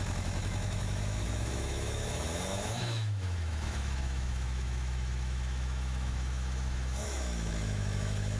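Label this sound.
car engine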